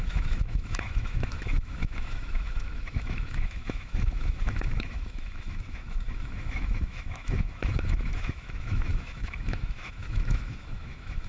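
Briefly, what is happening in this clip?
Mountain bike descending a rough trail at speed: a continuous low rumble of tyres on stones and dirt and wind on the microphone, with frequent sharp knocks and rattles from the bike over rocks.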